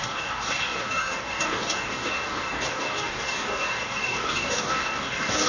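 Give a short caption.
Gondola cars loaded with railway ties rolling past in reverse: a steady rumble of steel wheels on rail with scattered clicks and clanks.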